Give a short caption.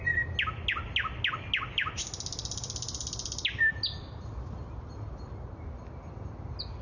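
Thrush nightingale singing. A phrase of high whistled notes leads into a run of fast down-slurred strokes and a dry buzzing rattle.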